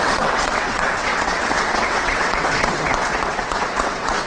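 Audience applauding: many hands clapping together at a steady level.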